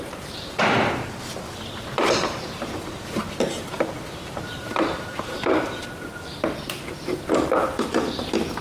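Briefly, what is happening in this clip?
Plastic air filter housing lid on a Ford Ranger being pressed and snapped into place by hand.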